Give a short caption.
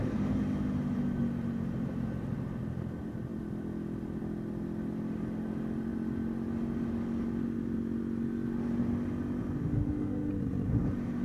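MRF 140 RC pit bike's 140 cc single-cylinder four-stroke engine running under way, heard from the bike as it is ridden. The engine note holds mostly steady, with small rises and falls in pitch a few times as the throttle changes.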